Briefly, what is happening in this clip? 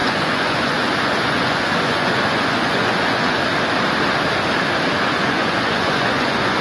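Muddy floodwater rushing over a weir, a steady heavy rush.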